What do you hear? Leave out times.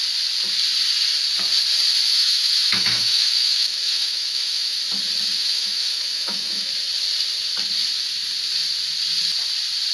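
Minced meat and shredded vegetables sizzling steadily in a frying pan, the water having cooked off.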